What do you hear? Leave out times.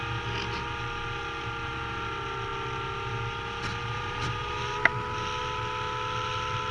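Light aircraft's piston engine and propeller droning steadily, with wind rush on an outside-mounted camera.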